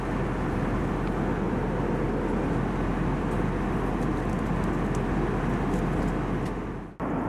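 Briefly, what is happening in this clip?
Airbus A320neo cabin noise in flight: a steady rush of airflow and engine noise with an even hum and a mid-pitched whine from the Pratt & Whitney PW1100G geared turbofans.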